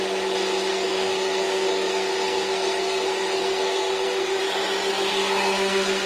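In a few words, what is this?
thickness planer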